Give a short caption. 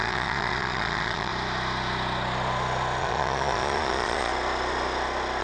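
Honda GX390 single-cylinder petrol engine running steadily, driving a belt-driven pressure washer pump.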